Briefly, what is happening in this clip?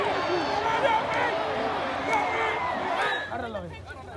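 Racetrack crowd shouting and cheering together, many excited voices overlapping, as the horses cross the finish.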